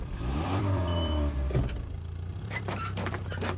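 Car engine revving up and holding for about a second and a half as the car reverses, then dropping away, followed by a knock and a few light clatters.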